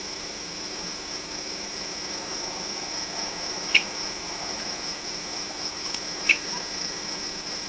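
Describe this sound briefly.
Steady high-pitched drone of insects.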